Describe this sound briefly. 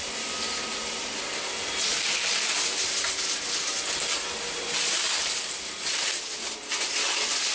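Hoover Breeze Evo upright vacuum cleaner running steadily.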